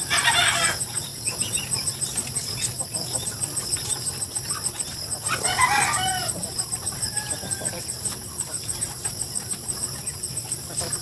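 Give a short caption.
Native chickens clucking and calling as they forage.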